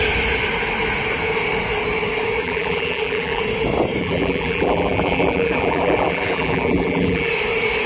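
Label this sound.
train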